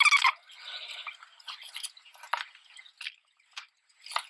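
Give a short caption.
Light rustling and small taps of paper strips being handled and pressed down by hand onto a card photo frame.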